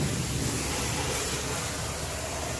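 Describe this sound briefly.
High-pressure wand at a self-serve car wash spraying water onto a car's body and into its wheel well: a steady hiss of spray that swells and eases as the jet moves over the panels, over a low steady hum.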